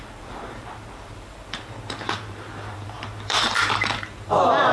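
Toy cars and plastic track pieces of a Hot Wheels playset clicking, with a burst of loud clattering about three and a half seconds in. Near the end a child's voice comes in with a wavering vocal sound.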